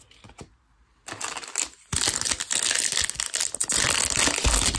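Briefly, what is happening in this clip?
Foil trading-card pack wrappers being torn open and crinkled in three bouts, with quieter gaps between them.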